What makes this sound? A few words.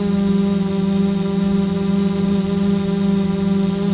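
drone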